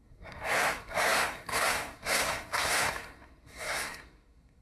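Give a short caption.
Cat digging in Cat's Best Eco wood-fibre litter in a plastic litter box.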